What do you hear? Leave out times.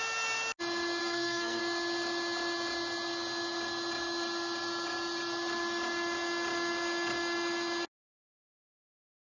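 CNC milling machine spindle and end mill cutting aluminium: a steady whine held at a constant pitch over the hiss of the cut.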